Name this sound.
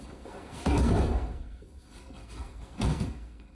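body on mat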